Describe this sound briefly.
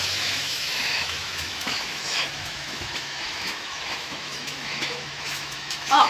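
Sausage frying in a pan.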